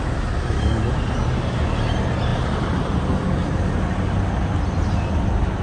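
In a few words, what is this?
traffic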